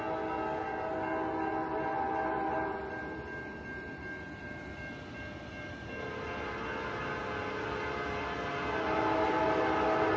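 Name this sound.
train horn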